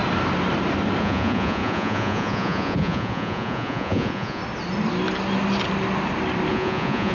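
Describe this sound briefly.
Town street ambience with road traffic.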